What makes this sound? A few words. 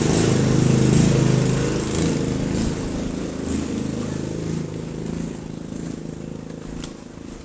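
motorcycle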